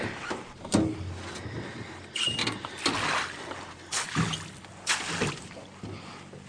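Knocks and clatter of a landing net and fishing gear being handled in a jon boat: a few sharp knocks, with stretches of hissing noise between them.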